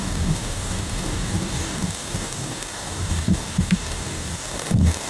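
Water spraying from homemade irrigation sprinklers, an even hiss over a steady low rumble. Several short low thumps come in the second half, the loudest about five seconds in.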